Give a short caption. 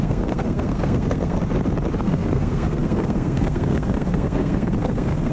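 Porsche Cayman R's flat-six engine running hard at high revs in fourth gear at full speed on track, heard from inside the cabin under heavy wind and road noise.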